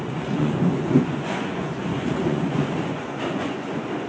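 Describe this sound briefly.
Subway train car running, a steady rumbling noise heard from inside the car.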